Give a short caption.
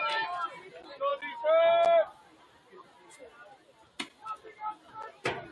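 Sideline spectators chattering.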